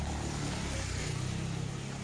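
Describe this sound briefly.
A car passing on a wet road.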